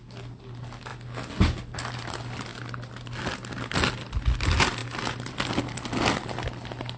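Clear plastic bags crinkling irregularly as bagged football jerseys are picked up and moved, with a soft knock about one and a half seconds in.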